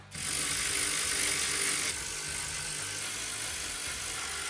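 Power ratchet running continuously as it drives down the seat-mount bolts. It is a steady, hissing whir that starts just under half a second in and drops slightly in level about two seconds in.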